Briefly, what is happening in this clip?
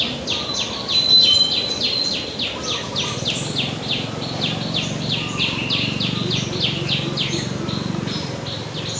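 Insects chirping in a rapid, even, high-pitched pulsing that carries on steadily.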